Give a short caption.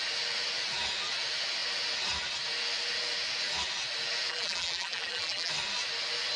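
Bosch mitre saw's motor running with a steady high whine as it cuts wood, in several stretches that break off abruptly into silence. In one shorter, quieter stretch the whine falls in pitch as the blade spins down.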